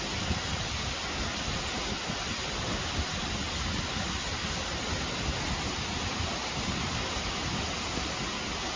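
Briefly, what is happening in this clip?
Acquafraggia waterfall: a steady rush of water falling down and spraying onto the rock face.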